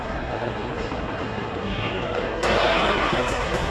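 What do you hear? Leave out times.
Steady background hubbub of a large, busy hall, a mix of distant voices and general activity, with no single sound standing out.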